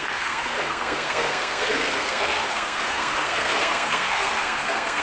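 Steady water noise of an indoor swimming pool: gentle lapping and trickling of the pool water, with no distinct splashes.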